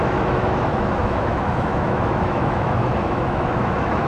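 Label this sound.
jet engine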